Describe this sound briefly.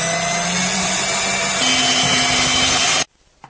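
Polaris electric hand mixer beating softened butter with melted chocolate and Nutella in a glass bowl.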